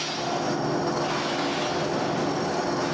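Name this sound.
press machine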